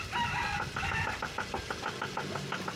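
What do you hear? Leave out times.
Cleaver chopping garlic on a wooden chopping board: a few scattered sharp knocks.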